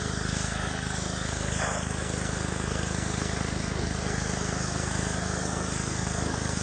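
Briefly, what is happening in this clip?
Pressure washer running steadily: a constant low hum from its motor under the hiss of the water jet spraying across a car's molded floor carpet.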